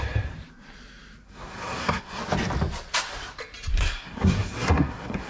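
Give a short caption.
Car trunk carpet and molded trim panels being pulled out and handled: irregular thunks and knocks with stretches of scraping and rustling.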